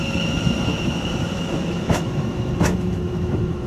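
London Overground Class 710 electric train drawing slowly into the platform, its wheels giving a steady high-pitched squeal. Two sharp clicks sound about two and three seconds in.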